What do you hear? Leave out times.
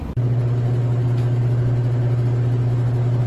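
Walk-in cooler refrigeration unit running, a steady low machine hum, with the system fully charged.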